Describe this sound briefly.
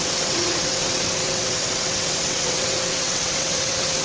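Loud steady rushing hiss of forging-hammer shop machinery running.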